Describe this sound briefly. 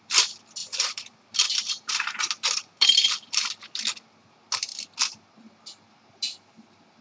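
Irregular run of light metallic clicks and short scrapes as small parts are worked against a steel watch case by hand, with a faint steady hum beneath.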